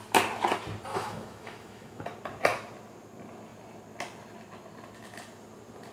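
A knife blade cutting tape on a clear plastic box: a few scattered scratches and sharp clicks of the blade on tape and plastic, the loudest about two and a half seconds in.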